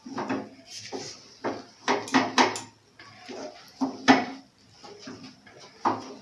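Wooden spatula scraping and knocking against a steel kadai while a thick rice-flour and maida dough is stirred and pressed, in irregular strokes with a few louder knocks near the middle.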